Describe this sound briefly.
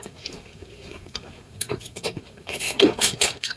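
Close-miked eating: chewing and slurping of noodles, egg and spoonfuls of thick corn soup, heard as irregular short wet smacks and clicks.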